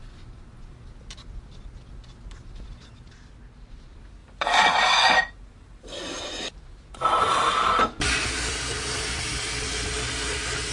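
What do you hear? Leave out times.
Sandblaster gun in a blast cabinet blowing abrasive against a rusty round metal part.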